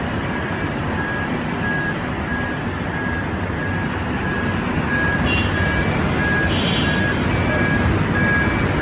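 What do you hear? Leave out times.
Steady city traffic noise heard from high above the streets.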